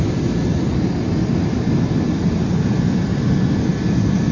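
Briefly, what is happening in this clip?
Airliner cabin noise.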